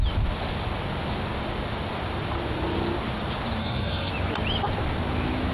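Steady outdoor background noise with faint bird calls about halfway through, and two sharp clicks, one just after the start and one near the end.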